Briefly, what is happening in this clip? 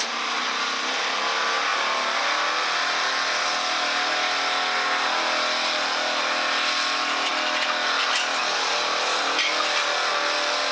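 A stock gasoline engine in a square-body Chevrolet 4x4 pickup, run hard at high revs under full load as the truck drags a pulling sled.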